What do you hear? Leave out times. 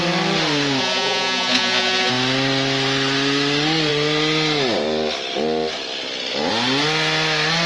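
A chainsaw running at high revs and cutting into the fallen tree's wood. Its pitch dips several times as the chain bogs under load and climbs back as it frees.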